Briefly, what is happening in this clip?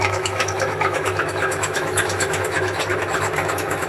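Belt-driven cast-iron meat grinder running steadily while grinding chocolate-coated ice cream bars: a steady hum under a dense, rapid clatter.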